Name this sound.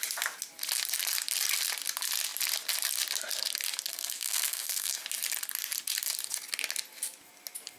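plastic wrapper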